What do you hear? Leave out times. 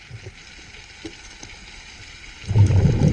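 Scuba diver breathing through a regulator underwater.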